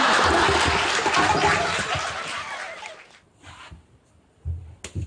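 Paper cups toppling and clattering as a cat breaks through a stacked wall of them: a loud rushing clatter of many small knocks that fades away over about three seconds, then a few light taps near the end.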